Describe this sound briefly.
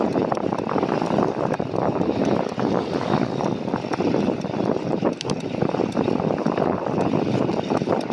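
Steady rushing wind noise on a bicycle's handlebar-mounted camera microphone while riding, mixed with the hum of surrounding city traffic.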